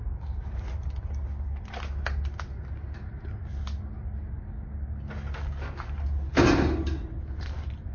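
Footsteps crunching over debris-strewn floor (broken drywall, insulation, plywood), with scattered small clicks and a loud crunch about two-thirds of the way in and another near the end.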